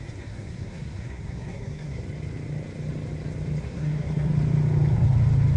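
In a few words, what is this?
vehicle engine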